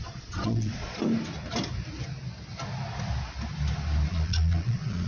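A handful of scattered light clicks and taps as hands handle parts around the open carburettor mounting flange of an air-cooled VW 1300 engine, over a faint low hum.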